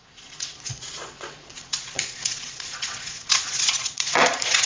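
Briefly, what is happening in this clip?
Dry, papery onion skin crackling and tearing as it is peeled off with a kitchen knife on a wooden chopping board, with a few sharper knocks of the blade among the crackle.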